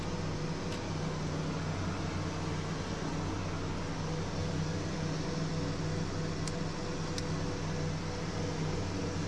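Merlin IIIB's Garrett TPE331 turboprop engines and five-blade MT propellers running steadily after start, a constant droning hum heard from inside the cockpit. Two faint clicks about six and a half seconds in.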